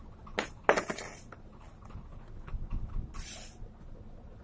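A blade cutting the seal on a cardboard box: a sharp click, a short scraping cut about a second in, and a brief hissy slice a little past three seconds.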